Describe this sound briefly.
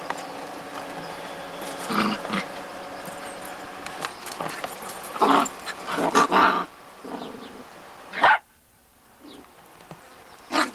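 Shaggy young dogs barking and growling in short bursts as they play-chase each other.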